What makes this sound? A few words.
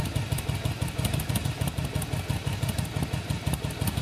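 motorcycle engine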